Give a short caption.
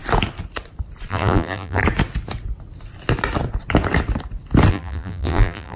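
Soft pink and white clay being pulled apart and squeezed by hand, giving a run of irregular soft tearing and crackling sounds.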